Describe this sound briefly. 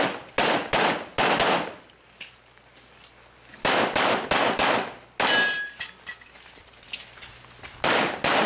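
Pistol gunfire in quick strings of several shots, with short pauses between the strings.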